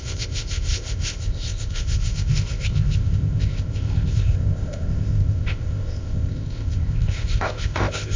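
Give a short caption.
Rapid, repeated scrubbing strokes as a motorcycle's front drum-brake parts are cleaned with turpentine oil, over a steady low hum.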